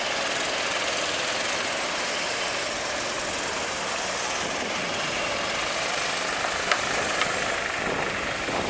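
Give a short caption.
Engines of several Sodi RT8 rental go-karts running as the karts lap the track.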